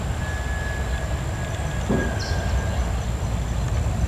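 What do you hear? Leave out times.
Outdoor garden ambience: a steady low rumble and a thin, steady high whine.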